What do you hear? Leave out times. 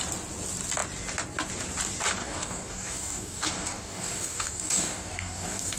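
Clumps of dry, gravelly dirt are dropped and crumble onto a pile of dusty gravel. The pebbles give sharp clicks and short crackles at irregular intervals, over a steady low hum.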